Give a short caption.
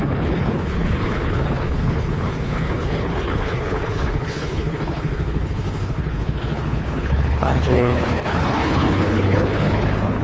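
KTM RC 200's single-cylinder four-stroke engine running steadily as the motorcycle rolls slowly through town traffic.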